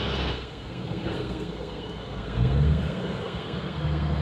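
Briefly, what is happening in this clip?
Jet engines of a Boeing 777-200ER taxiing in at idle, heard from a distance: a steady high whine over a low rumble.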